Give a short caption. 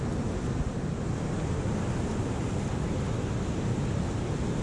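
Steady rushing noise of wind and breaking surf.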